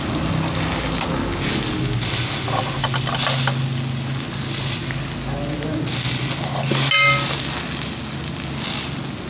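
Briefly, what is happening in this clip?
Mutton liver kebabs on metal skewers sizzling over hot charcoal.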